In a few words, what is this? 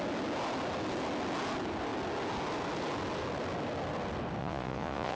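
aircraft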